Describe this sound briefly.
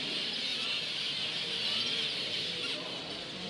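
Chorus of many caged zebra finches calling at once: a dense, steady chatter of countless small overlapping calls.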